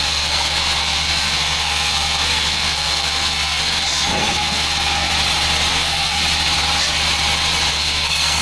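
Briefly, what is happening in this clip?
Homemade vertical band sawmill running steadily: a low, even engine drone with the whir of the band blade as mahogany boards are sawn.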